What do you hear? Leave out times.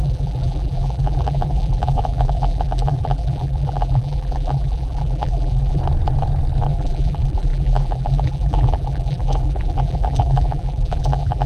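Wind buffeting the microphone of a camera carried on a moving bicycle, a steady heavy rumble, with the hum of tyres rolling and many small clicks and rattles from the bike.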